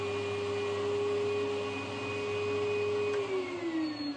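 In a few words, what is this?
flow bench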